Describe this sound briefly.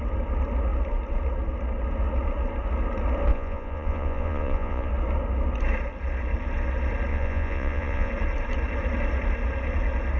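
A vehicle in motion: steady engine and road rumble.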